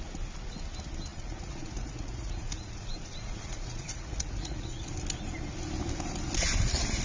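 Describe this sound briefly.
Small wood fire in a stone hearth: dry leaves and kindling crackling faintly with scattered sharp pops.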